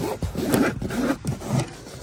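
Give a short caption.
Fingernails scratching and tapping on a car's interior, in quick, dense strokes: first the perforated leather seat upholstery, later the fabric headliner and sun visor, with a few brief pauses.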